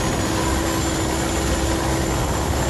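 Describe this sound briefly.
Long-tail boat's stern-mounted engine running steadily at speed, with the propeller wash and rushing water.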